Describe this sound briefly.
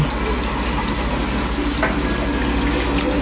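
Water sloshing and dripping as a wet cloth bundle is squeezed and kneaded by hand in a bowl of purple-tinted rice water, with small scattered splashes and drips.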